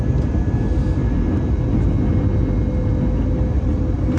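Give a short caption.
Airliner cabin noise on final approach: a steady engine and airflow rush with a faint hum.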